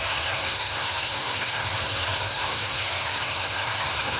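Marinated fish pieces frying in hot oil in a pot, a steady sizzle just after being put in, over a low steady hum.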